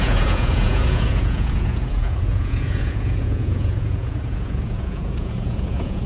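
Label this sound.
car wash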